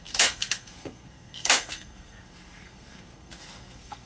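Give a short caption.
Hand-held staple gun firing staples through canvas into wooden stretcher bars.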